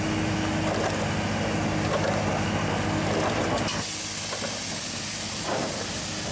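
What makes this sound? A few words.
spray gun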